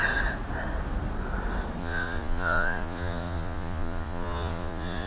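A woman's faint, quick, heavy breathing, a short breath roughly every half second. She is winded from the exertion of a set of dumbbell deadlifts.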